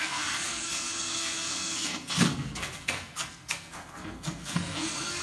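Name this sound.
power tool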